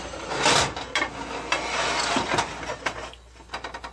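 Empty aluminium stockpot knocking against the electric stove top as it is handled and set down, with one loud clank under a second in and a few lighter knocks and scrapes after it.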